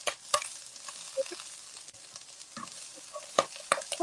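Octopus tentacle pieces sizzling gently in oil in a nonstick frying pan, with a few sharp clicks of the utensil against the pan as the pieces are turned.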